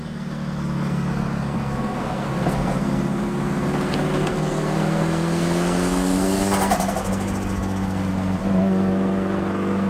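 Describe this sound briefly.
Car engines running on the road.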